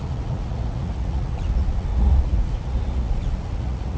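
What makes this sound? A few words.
wind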